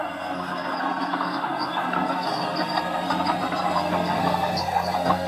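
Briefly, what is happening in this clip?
Heavy diesel earthmoving machinery running at the work site: a steady engine drone with rattling and clanking. It eases off briefly a few times.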